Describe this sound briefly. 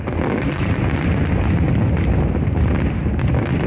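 Aerial fireworks bursting in a dense, continuous barrage of booms and crackles.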